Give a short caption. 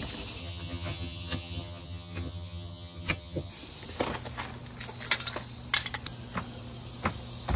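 Paint spray gun hissing steadily as clear coat is sprayed.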